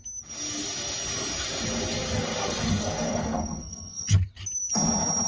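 Craftsman cordless drill driving a screw into a wooden shelf board: the motor whines steadily for about four seconds, stops with a sharp knock, then runs again briefly near the end.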